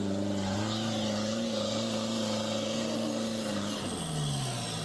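Modified off-road jeep's engine revving hard and held at high revs as it climbs a steep mud bank, then the revs fall away about four seconds in.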